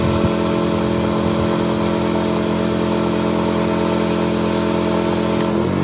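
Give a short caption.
Pressure washer running steadily, its engine note constant under the hiss of the wand's spray. The spray cuts out and starts again several times as the trigger is released and pulled.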